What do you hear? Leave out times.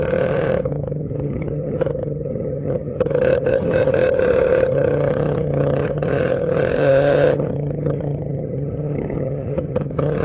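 Dirt bike engine running at low speed up a rocky trail climb, the revs shifting up and down.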